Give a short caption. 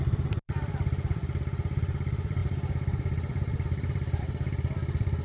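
A small engine running steadily, a low drone with a fast even pulse.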